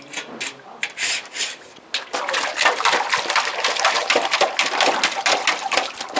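Puppy splashing and pawing in a stainless steel water bowl: wet slaps and clanks of paws against the metal bowl, a few at first, then a rapid busy splashing from about two seconds in.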